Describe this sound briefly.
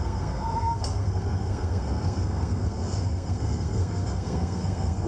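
Düsseldorf Rheinbahn tram running along its track, heard from inside at the front: a steady low rumble.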